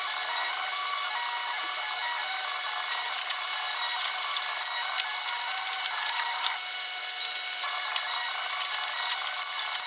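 A steady hiss like a blowing fan, with scattered light clicks and taps of hand tools on the car's front-end parts, more of them from about three seconds in.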